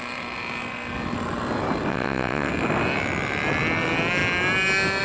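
Radio-controlled model aircraft built as a flying lawnmower, its motor and propeller whining as it flies overhead. It grows louder about a second in, and its pitch rises near the end.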